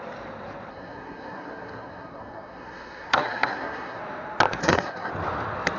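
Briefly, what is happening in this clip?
A steady hiss of rink background.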